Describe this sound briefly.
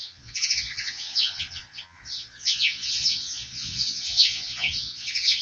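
Many short, high-pitched chirps from small calling animals, overlapping and continuous.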